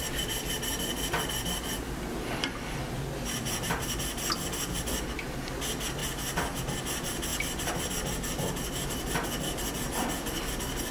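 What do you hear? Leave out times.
A steel blade being sharpened on a wet whetstone: steady gritty rubbing as it is pushed back and forth across the stone under fingertip pressure.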